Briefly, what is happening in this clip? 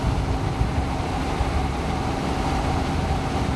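Helicopter in flight, heard from on board: a steady engine and rotor drone with a constant tone through it, over a rough, fluttering low rumble.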